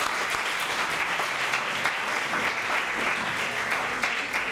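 Audience applauding, a dense steady clapping that eases off near the end, followed by a short low thump.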